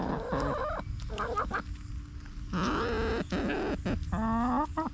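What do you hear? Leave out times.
Backyard chickens clucking as they peck at feed: a string of short calls from several birds, some rising or falling in pitch, with brief gaps between them.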